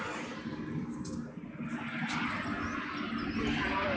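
Steady low outdoor background rumble, with a few faint clicks.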